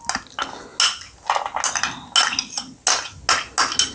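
Metal spoon clinking and scraping against a small ceramic bowl as chopped onion is scraped out onto a plate: a quick, irregular series of about a dozen sharp clinks.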